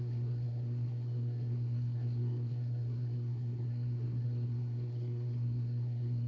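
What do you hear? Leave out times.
Cabin drone of an ATR 72-600's Pratt & Whitney PW127M turboprops and six-blade propellers during the climb-out, heard from a seat beside the engine: a loud, steady, low hum.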